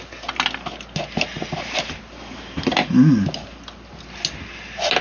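Light clicks and clinks of people eating, with a brief low murmur about halfway through and busier clicking and rubbing near the end.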